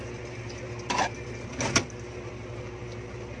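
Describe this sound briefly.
Dishes and utensils clinking and knocking against each other and the stainless steel sink during hand dishwashing.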